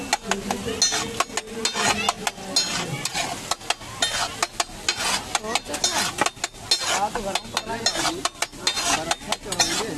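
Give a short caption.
A metal spatula scraping and tapping rapidly on a large flat iron griddle (tawa) as it stirs and chops chickpea chaat, with the hot gravy sizzling under it.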